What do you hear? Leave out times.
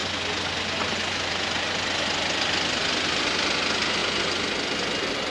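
City street traffic: a vehicle passing close by.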